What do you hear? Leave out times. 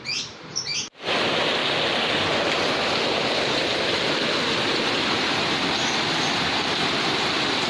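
Small birds chirping, a few short calls at a time, over a faint steady hiss.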